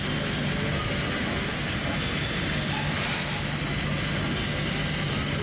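Locomotives standing at a station platform: a steady low engine hum under a continuous broad hiss, with a faint high tone that comes back every couple of seconds.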